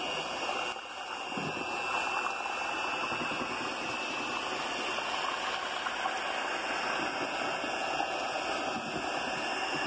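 Electric hand mixer running steadily, its beaters churning soft mashed banana in a stainless steel stockpot, with a constant high motor whine. Near the end it is switched off and the whine falls as the motor spins down.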